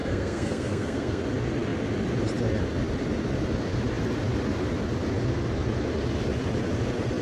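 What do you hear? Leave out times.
Steady rush of waves breaking on a rocky shore, mixed with a low wind rumble on the microphone.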